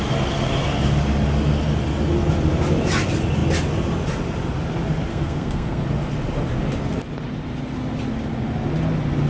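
Cabin noise of an electric bus on the move: a steady low road rumble and hum. A few brief clicks or rattles come about two and a half to three and a half seconds in.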